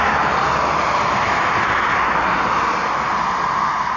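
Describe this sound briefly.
Boeing 787-9 Dreamliner's jet engines on final approach with gear down.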